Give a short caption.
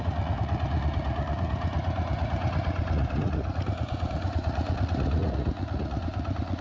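Single-cylinder diesel engine of an RT 140 hand tractor running steadily with an even, rapid firing beat.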